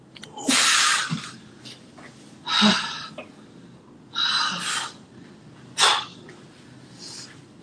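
A man's forceful breaths during a weight-training session: four sharp, loud puffs of breath, roughly every one and a half to two seconds.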